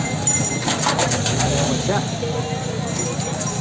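People's voices talking in the background. About a second in there are a few knocks and scrapes as a bull turns around on the straw-covered bed of a truck.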